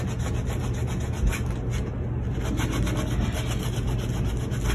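Sandpaper rubbed by hand over denim jeans in quick scratchy back-and-forth strokes, which grow sparser after about two seconds. The rubbing abrades the surface of the denim to give it a worn, distressed look.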